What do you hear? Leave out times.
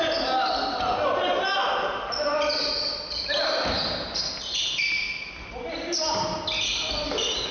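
A basketball dribbled on the hardwood floor of an indoor gym, its bounces coming in short runs, over the voices of players calling out on court.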